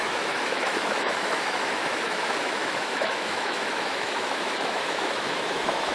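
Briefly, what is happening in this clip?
A shallow river running over riffles: a steady rush of flowing water.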